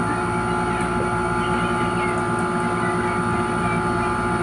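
A steady machine hum: several constant tones over a low rumble, unchanging throughout.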